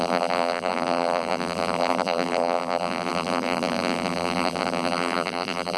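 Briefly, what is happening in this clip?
Firefighting helicopter hovering low over a river while its slung bucket fills with water: the steady beat of the rotor and the turbine engine's running.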